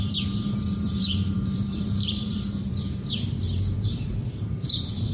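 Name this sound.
bird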